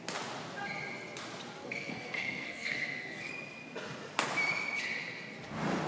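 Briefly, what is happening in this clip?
Sports-hall sounds between rallies: short high squeaks of shoes on the badminton court mat and a few sharp clicks of rackets hitting shuttlecocks.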